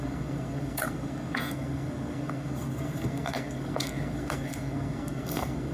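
Mouth sounds of chewing honeycomb: about ten short, sticky, wet clicks and smacks, irregularly spaced, over a steady low hum.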